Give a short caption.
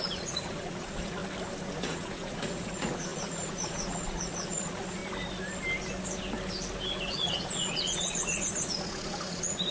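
Gram-flour pakoras deep-frying in a pan of hot oil, a steady sizzle. Small birds chirp and trill in quick high runs over it, coming and going, with a low steady hum underneath.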